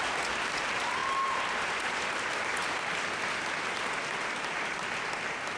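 Audience applauding in a large hall, fading gradually toward the end.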